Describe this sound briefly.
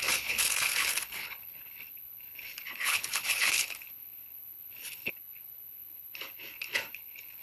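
Clear plastic sleeves and small paper packets of craft embellishments crinkling and rustling as they are leafed through by hand, in irregular bursts with short pauses.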